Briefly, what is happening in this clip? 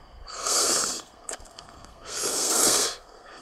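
A man sniffling and breathing hard through his nose and mouth.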